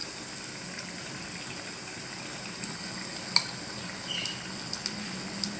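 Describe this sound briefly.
Gram-flour-battered ajwain leaf bhajjis deep-frying in hot oil: a steady sizzle, with a few sharp clicks along the way.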